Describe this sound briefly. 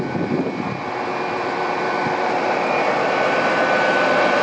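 Hitachi Class 800 bi-mode train running slowly past on its underfloor diesel engines: a steady engine drone with a whine on top over the rumble of the wheels.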